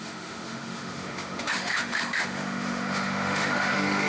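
A few sharp clicks and knocks about two seconds in, from incense sticks being handled on a wooden board. Then a low, steady hum grows louder.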